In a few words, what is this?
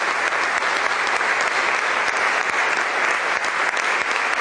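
audience applause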